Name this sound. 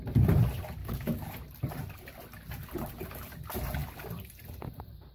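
water splashing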